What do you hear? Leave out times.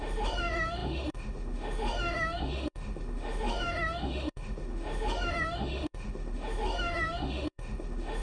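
A small child's voice saying "meow" in imitation of a cat. The same short clip repeats over and over.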